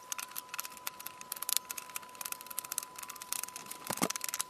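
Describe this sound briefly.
Kitchen knife cutting apples into chunks on a wooden chopping board: faint, irregular light taps and clicks of the blade on the board, over a faint steady high tone.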